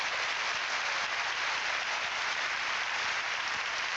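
Large congregation applauding: a steady, dense clapping of many hands.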